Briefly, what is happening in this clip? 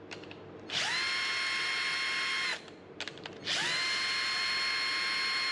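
Metabo cordless drill/driver backing out bolts from an electric drive motor's cover.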